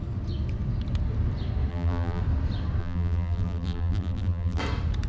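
Cats and kittens eating dry kibble: scattered crunching clicks over a steady low outdoor rumble. A short kitten mew stands out about four and a half seconds in.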